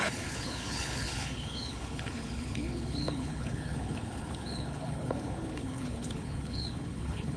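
A crowd of cats eating raw chicken: faint chewing and smacking with scattered small clicks, just after a cat's meow at the very start. A short high chirp repeats about every second and a half in the background.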